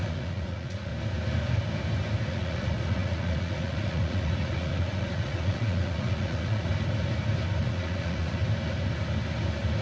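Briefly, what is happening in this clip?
Steady rumbling and bubbling of water at a rolling boil in a wok of pork spareribs on a gas burner.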